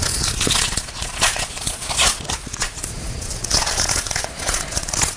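Foil trading-card pack being torn open by hand: a faint run of quick crinkles and tearing crackles from the wrapper.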